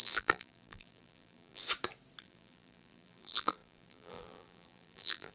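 Whispered 'sksk' mouth sounds made close to a binaural microphone: four short hissing bursts, each with small wet mouth clicks, coming about every second and a half.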